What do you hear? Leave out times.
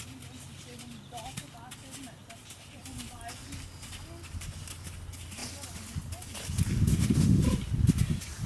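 A horse walking on a sandy arena, hoofbeats soft on the sand.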